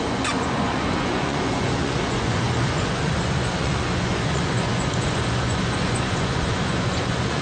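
Steady low rumble of road traffic, a little louder from about two and a half seconds in. Two short high-pitched squeaks that fall in pitch come about a second apart near the start.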